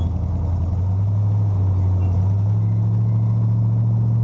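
Pure stock race car's V8 engine running steadily at low revs, heard from inside the caged cabin: a loud, even drone that creeps slightly up in pitch.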